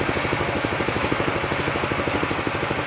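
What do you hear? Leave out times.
Engine of a truck-mounted circular sawmill running steadily.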